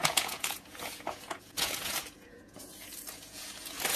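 Thin plastic food bag crinkling and rustling as it is opened and handled. Sparse crackles at first, then a denser, louder rustle from about three and a half seconds in.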